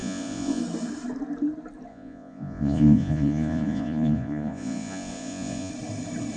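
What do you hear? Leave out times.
Scuba diver breathing through a regulator underwater.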